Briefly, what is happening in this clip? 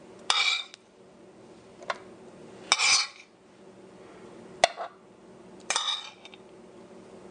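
A spoon clinking and scraping against a stainless skillet and a metal muffin tin as sautéed vegetables are scooped out and dropped into the tin's cups.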